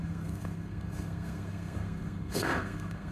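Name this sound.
cutting board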